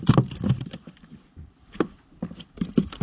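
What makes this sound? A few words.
kayak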